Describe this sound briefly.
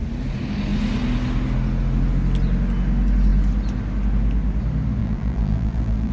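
Car engine running close by.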